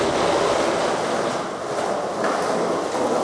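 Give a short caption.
Skateboard wheels rolling steadily on smooth concrete, with several sharp clacks of the board now and then.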